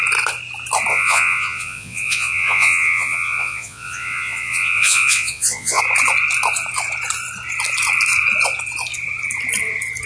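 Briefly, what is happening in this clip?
Raccoons crunching and chewing dry cereal and cookies.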